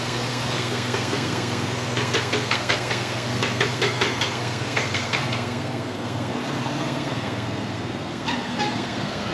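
Steady street noise with a low engine-like hum, broken by a run of quick clicks, about four a second, from about two to five seconds in, and a few more near the end.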